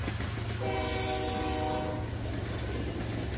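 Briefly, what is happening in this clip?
Canadian Pacific freight train rolling past close by.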